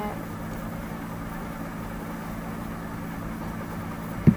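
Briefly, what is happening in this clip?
A steady low hum with a few sharp computer-mouse clicks.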